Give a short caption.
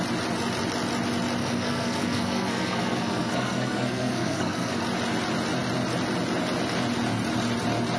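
A grass chopper driven by a small 6.5 hp petrol engine, running loudly and steadily while chopping grass stalks into fine pieces.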